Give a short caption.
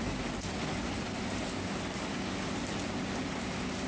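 Steady rain falling on a flooded pavement and its standing water, a continuous even hiss. A few sharp ticks stand out.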